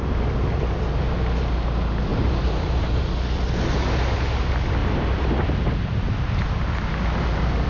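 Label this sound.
rain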